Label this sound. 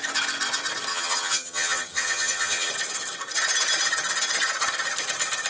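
hand rubbing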